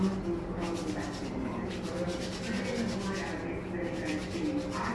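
Hands rubbing together palm against palm in quick, even back-and-forth strokes, a few a second.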